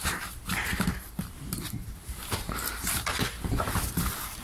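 Kitten scrambling on and in a cardboard box: irregular taps, scratches and knocks of paws and claws on the cardboard.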